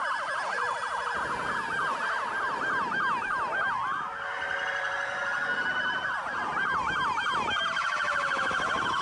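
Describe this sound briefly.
Sirens of police cars and a fire engine driving past, several sounding at once. Slow rising-and-falling wails overlap.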